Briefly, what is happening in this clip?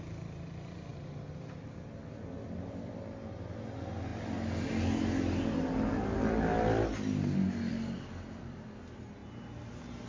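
Road traffic passing close by, with engines running throughout.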